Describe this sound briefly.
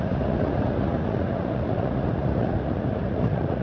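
Airbus A320's jet engines running as it lines up and begins its takeoff roll.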